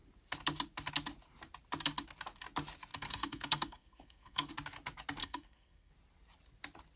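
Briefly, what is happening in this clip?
Typing on an Omoton KB066 compact Bluetooth keyboard.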